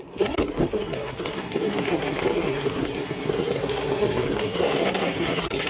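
Bicycle tyres rolling over a rough gravel path: a steady crackling hiss of grit under the wheels, with a few knocks in the first second.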